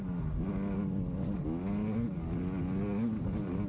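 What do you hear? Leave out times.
Two-stroke single-cylinder engine of a 2020 KTM 300 XC dirt bike, converted to throttle-body injection, pulling a hill climb in third gear. Its revs rise and fall over and over as the throttle is worked. It pulls the climb strongly without dragging down, enough to lift the front wheel.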